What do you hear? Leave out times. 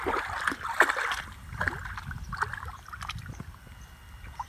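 Shallow muddy water sloshing and splashing in irregular spells as a dog wades through it, over a steady low rumble.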